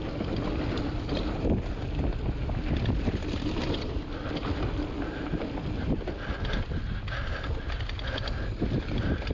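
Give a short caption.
Rockrider AM100 hardtail mountain bike riding fast down a dirt trail covered in dry leaves: wind rushes over the action-camera microphone, tyres crunch through leaves and dirt, and the frame rattles and knocks over bumps.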